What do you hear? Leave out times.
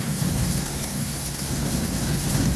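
Charcoal and pecan wood burning in a barbecue grill with open flames: a steady hiss with a few faint crackles.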